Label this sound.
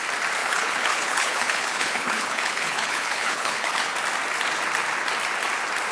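audience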